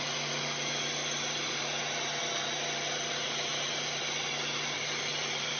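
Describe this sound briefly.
Pressure washer fitted with a wet sandblast nozzle, blasting a continuous jet of water and sand against a rusty metal truck panel: a steady, unbroken hiss with a steady low hum underneath. The blast is stripping rust to prep the metal for paint.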